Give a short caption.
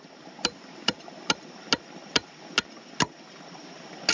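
Steady running-water noise of a stream with a few knocks as bamboo poles are handled.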